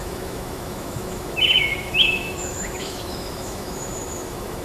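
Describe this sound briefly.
Forest birds calling.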